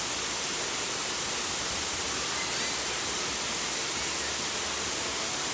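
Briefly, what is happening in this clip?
Steady rushing of a wide waterfall spilling over a stone weir wall into a pool.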